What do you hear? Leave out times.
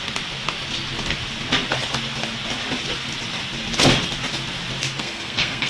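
A cardboard parcel being hastily torn open and handled: scattered sharp clicks and rustles.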